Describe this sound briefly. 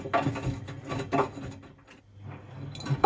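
Miele W 426 front-loading washing machine tumbling its wash: the drum motor hums while the laundry swishes and knocks inside the turning drum.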